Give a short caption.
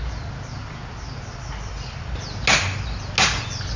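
Green bamboo being chopped.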